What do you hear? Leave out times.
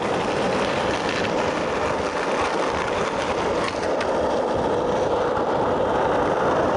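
Skateboard doing a long 50-50 grind along a concrete curb: a continuous rough scraping roar of the metal trucks on the curb edge, mixed with wheels rolling on asphalt.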